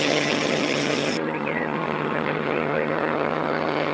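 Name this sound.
motorcycle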